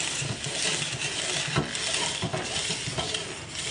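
Clear plastic Lomo developing-tank spiral being spun by hand as Super 8 film winds into its groove: a steady plastic-and-film rustle with a few light clicks.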